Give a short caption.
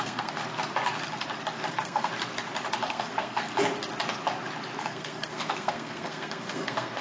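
Wooden chopsticks beating a raw egg in a bowl, clicking rapidly against the bowl's sides.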